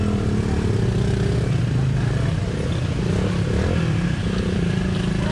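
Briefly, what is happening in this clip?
A motorcycle running steadily on the move, with people's voices over it.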